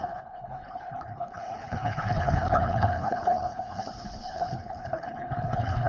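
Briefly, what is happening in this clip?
Scuba divers breathing through their regulators underwater.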